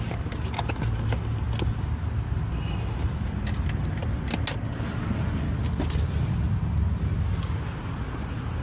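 A few sharp plastic clicks and knocks as the van's interior trim panel is handled and pressed into place: two close together at the start and one about four and a half seconds in, over a steady low rumble.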